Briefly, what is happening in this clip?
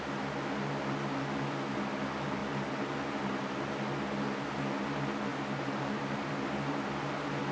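Mastercraft floor fan running steadily: an even rush of air with a constant low hum beneath it.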